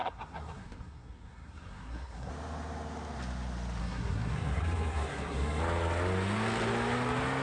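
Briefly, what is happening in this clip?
Off-road 4x4's engine revving under load as it climbs through deep mud.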